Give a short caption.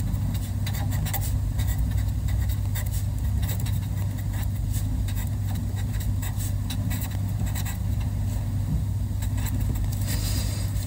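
Marker pen writing on paper: a quick run of short scratchy strokes as Chinese characters are written, over a steady low hum.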